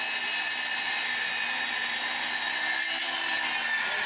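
Handheld electric circular saw running and cutting through thin wooden slats, a steady whine over the noise of the blade in the wood.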